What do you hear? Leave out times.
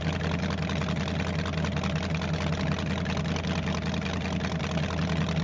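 Big-block V8 of a Pinto wagon drag car, running through open exhaust stacks, idling steadily.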